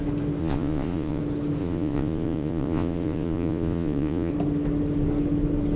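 Steady machine hum holding one constant low tone, with a few light taps as cardboard pizza box lids are handled.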